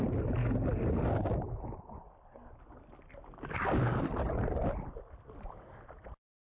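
Sea water rushing and gurgling over a camera held in and just under the water surface, muffled while it is under, with a loud surge about four seconds in. The sound cuts off abruptly near the end.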